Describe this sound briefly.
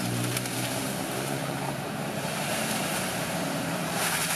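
Kobelco SK140 excavator's diesel engine running steadily under hydraulic load as the arm works.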